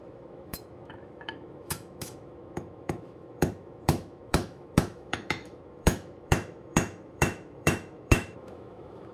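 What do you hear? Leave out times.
Hand hammer striking red-hot steel on a Nimba anvil, peening over a hot rivet to join the two halves of a pair of forged tongs. A clank of steel set down on the anvil opens.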